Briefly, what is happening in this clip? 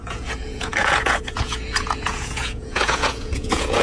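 Hot Wheels blister-pack cards being handled in and pulled from an open cardboard case: light rustling of card and plastic with a few sharp clicks and taps.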